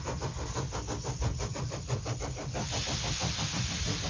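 Engine-like mechanical running with a rapid, even beat, joined about three seconds in by a loud hiss that carries on.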